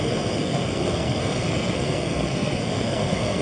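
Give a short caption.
Steady rush of a shallow, rocky stream flowing over small rapids.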